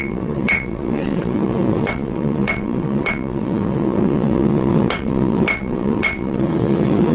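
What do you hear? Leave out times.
Hand hammer forging a red-hot steel knife guard on the anvil horn.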